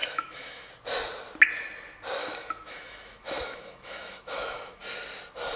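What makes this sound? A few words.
breathing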